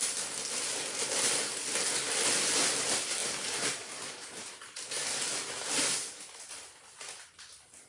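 Plastic clothing bags crinkling and rustling as garments are unwrapped and pulled out, dying away in the last couple of seconds.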